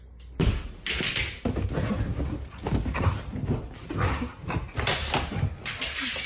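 Sounds of a dog: a run of short, irregular, noisy sounds that start abruptly about half a second in.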